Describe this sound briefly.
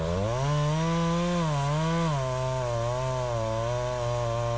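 Chainsaw cutting into the trunk of a big tree, its engine speed rising and falling over and over as it bogs down under load in the cut and picks up again.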